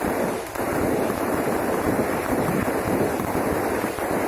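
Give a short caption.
Aerial fireworks going off in a rapid, near-continuous barrage of bursts and crackles.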